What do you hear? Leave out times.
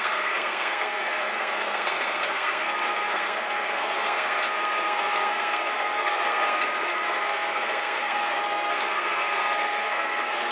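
Metal shaper running and cutting a slot in a steel conveyor roller: a steady whine from its gear drive.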